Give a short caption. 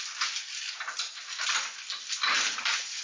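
A bunch of keys jangling and clinking against a vending machine's door lock while the lock is worked and the door is pulled open.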